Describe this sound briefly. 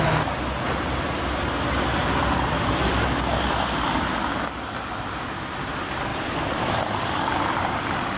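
City street traffic: cars driving past close by on a street shared with tram tracks, a steady rush of road noise that changes abruptly several times where the recording cuts.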